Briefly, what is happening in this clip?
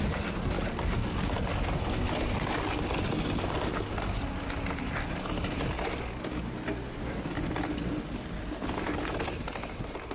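Mountain bike rolling fast down a rough dirt and gravel trail: tyres crunching over stones, with constant rattling and knocking from the bike as it rides over bumps.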